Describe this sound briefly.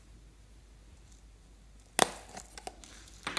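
Clear purple glitter slime being squeezed out of a plastic container and stretched by hand.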